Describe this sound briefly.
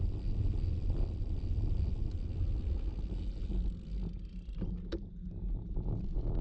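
Wind rushing over the microphone and rumble from a bicycle riding along a trail: a steady low rumble.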